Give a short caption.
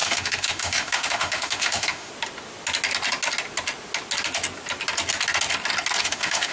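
Typing on a KB Paradise V80 mechanical keyboard with Matias Quiet Click switches, a TEX aluminium case and Tai-Hao double-shot keycaps.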